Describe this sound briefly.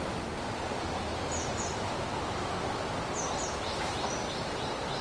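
Steady outdoor background hiss with a small bird chirping.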